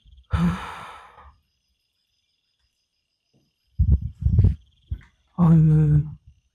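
Night insects trilling steadily in the background, with a man's heavy breathing and a hushed, voiced sigh. There are a couple of low thumps about four seconds in.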